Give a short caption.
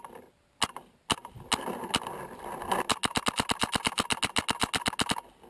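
Paintball markers firing: sharp pops in several long, fast strings with scattered single shots between.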